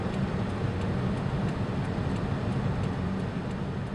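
Steady rushing of a heavy thunderstorm downpour, rain and storm water running down the street into the drains, with a low rumbling undertone.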